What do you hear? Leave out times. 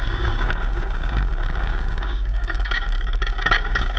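Trek Slash 7 full-suspension mountain bike ridden over a rough dirt trail, heard through a GoPro mounted on its frame: a steady low rumble from the tyres on the ground, with constant rattling and knocking from the chain and frame over bumps.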